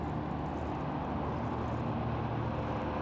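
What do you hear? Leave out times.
Boat engine running steadily at low speed, an even low hum with no change in pitch.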